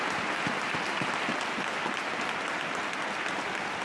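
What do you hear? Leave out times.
Arena crowd applauding, the applause slowly dying down.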